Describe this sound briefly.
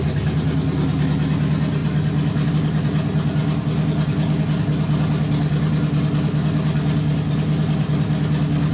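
Chevrolet 327 small-block V8 with an Edelbrock carburetor idling steadily.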